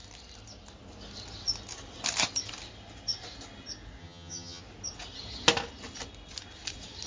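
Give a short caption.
Hard candy-coated chocolate buttons clicking against each other as hands handle them, and a foil-lined chocolate bar wrapper crinkling as it is torn open. The sounds come as scattered sharp clicks.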